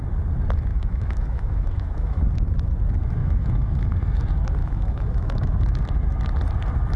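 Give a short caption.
Lava fountain of the Fagradalsfjall volcano erupting, a steady deep rumble with scattered sharp pops and crackles of spatter.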